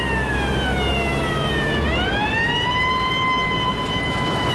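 Police van siren wailing. Its pitch falls for about two seconds, then rises again and holds steady, over a low rumble.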